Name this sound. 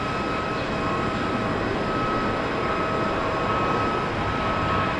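jet engine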